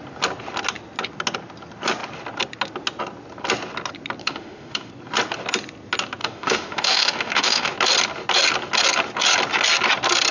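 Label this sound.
ratchet wrench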